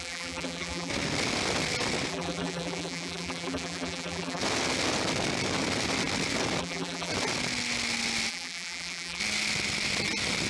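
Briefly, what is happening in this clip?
Motorcycle engine running at part throttle, heard onboard with wind rushing over the camera.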